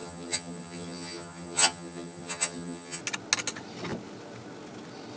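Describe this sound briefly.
Irregular sharp clicks and light metallic taps from a steel hex key working the screws out of a 3D-printed plastic gearbox housing.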